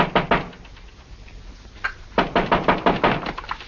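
Knuckles rapping on a glass-paned door: a few quick raps at the start, then a longer run of rapid raps about two and a half seconds in.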